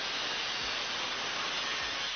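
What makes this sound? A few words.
angle grinder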